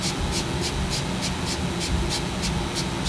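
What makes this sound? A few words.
pastel applicator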